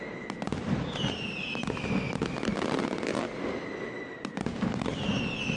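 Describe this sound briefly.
Mascletà firecrackers going off over and over in quick succession, sharp bangs high in the air.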